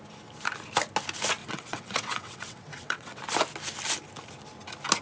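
Tissue paper and cardboard gift packaging being handled: faint, scattered rustling and crinkling with light taps and clicks.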